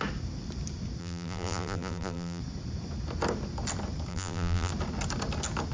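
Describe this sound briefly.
Small socket ratchet clicking in short irregular runs as the nut on a car battery's positive terminal clamp is loosened.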